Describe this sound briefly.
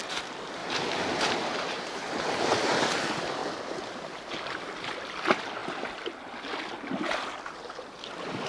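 Sea waves washing onto the shore.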